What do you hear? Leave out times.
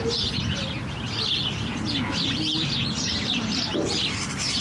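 Many small birds chirping continuously in a rapid, overlapping chatter.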